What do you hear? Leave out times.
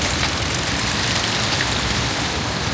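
City street ambience on a wet day: a steady wash of traffic noise on rain-wet roads, with light rain falling and a few faint clicks.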